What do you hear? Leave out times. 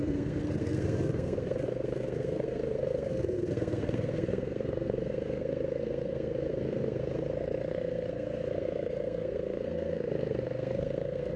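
Riding lawn mower engine running hard under load, its pitch dipping and picking back up several times as it climbs.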